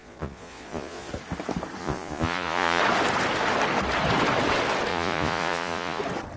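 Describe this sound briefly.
Shallow water splashing and churning as bull sharks thrash at the surface.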